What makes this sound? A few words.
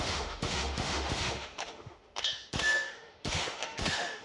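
pistol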